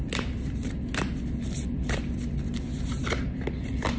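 A deck of oracle cards being shuffled and handled by hand, with several sharp card snaps spaced roughly a second apart over a low steady hum.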